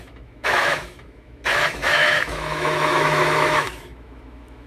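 Immersion blender pureeing cooked strawberries, run in three goes: two short pulses, then a longer run of about two seconds with the motor at a steady pitch.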